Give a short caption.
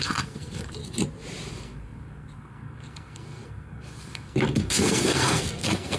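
Plastic toy streetcar cars, models of Hiroshima's 5100-series tram, clicking and knocking as they are handled and fitted together, with scattered taps.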